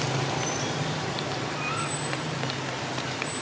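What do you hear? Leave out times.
Steady low outdoor rumble, with a few faint, short high chirps scattered through it.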